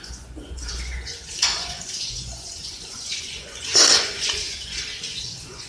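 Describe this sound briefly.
Ballpoint pen writing on paper: a series of short scratchy strokes and taps.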